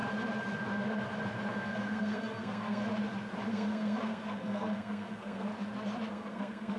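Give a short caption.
Electric passenger train of the Rhaetian Railway's Bernina line running slowly around a tight curve, its wheels squealing against the rails. Several thin high tones come and go over a steady low rumble, and the highest squeal holds for most of the first two-thirds.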